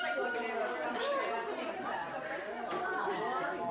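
Several people's voices talking over one another in a room: overlapping chatter with no clear words.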